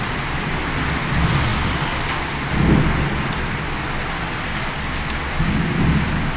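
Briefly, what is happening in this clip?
Steady rain hissing during a soft thunderstorm, with low rolls of thunder.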